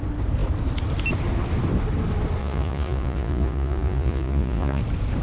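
Wind buffeting the microphone on an open fishing boat at sea, over the low, steady running of the boat's engine, with a couple of short knocks about four and a half seconds in.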